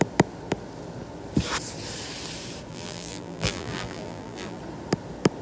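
Stylus writing on a tablet's glass screen. There are several sharp taps, and a longer scratchy stroke about one and a half to three and a half seconds in.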